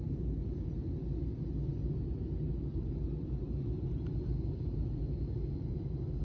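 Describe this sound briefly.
Steady low rumble of an Airbus A320-200 heard from inside the passenger cabin, made by its engines and the airflow around it while descending to land.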